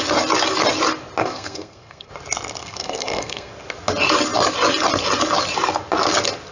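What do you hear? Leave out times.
A spoon stirring melted jaggery syrup in a metal pan, scraping against the pan in two longer spells, with a few sharp clinks of metal on metal in the later part.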